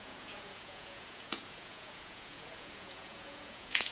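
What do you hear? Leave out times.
A few scattered clicks and taps as a plastic acrylic paint bottle is handled over a small ceramic dish and paint is squeezed out.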